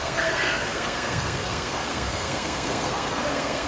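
Steady rush of running water echoing in a large indoor waterpark hall, from water flowing down a water slide and pouring from the pool's waterfall feature.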